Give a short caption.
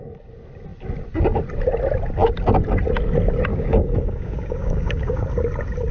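Muffled underwater noise picked up by a submerged camera.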